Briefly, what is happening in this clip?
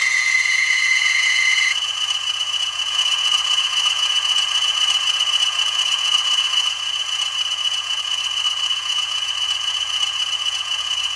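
Bachmann Class 20 model locomotive's sound decoder playing a recorded English Electric diesel engine running, through the model's small on-board speaker, with little bass and high whining tones.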